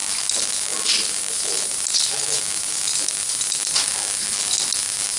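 Computer mouse clicking: about six short, sharp clicks, two of them in quick pairs, over a faint steady hiss.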